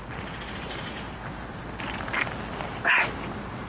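Mostly quiet, with one short chicken call about three seconds in and a couple of faint, brief high-pitched sounds just after two seconds.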